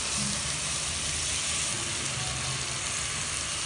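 Oil in a pressure cooker sizzling steadily under rice, vegetables and washed moong dal as the dal is tipped in.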